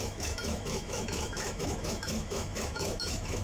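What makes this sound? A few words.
stirring spoon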